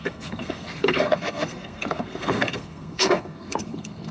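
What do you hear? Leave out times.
Irregular clicks, clinks and knocks of hand work on metal car parts: horn brackets and fixings being handled and fitted.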